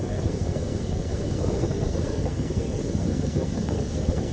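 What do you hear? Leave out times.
Distant, steady low rumble of the Falcon 9 first stage's nine Merlin engines during ascent, without breaks or changes.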